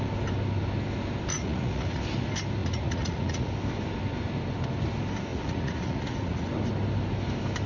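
A few light metallic clicks and taps as a mesh filter lid is handled on the rim of a stainless steel material cylinder, over a steady background hum; a short scraping hiss near the end.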